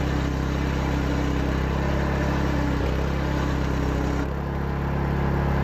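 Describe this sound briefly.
Chainsaw engine running steadily under load while ripping a log lengthwise into timbers.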